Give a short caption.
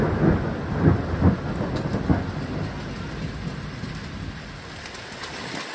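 Thunderstorm: heavy rain mixed with hail falls steadily.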